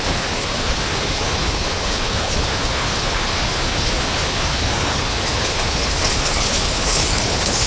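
Strong wind blowing through leafy taiga undergrowth: a steady rustling hiss of shaking foliage. Near the end, two faint, high, thin whistles.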